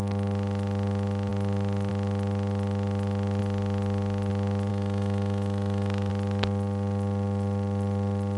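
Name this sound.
mains hum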